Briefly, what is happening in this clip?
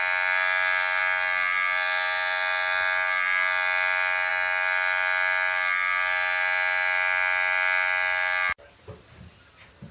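A small electric motor buzzing at a steady pitch.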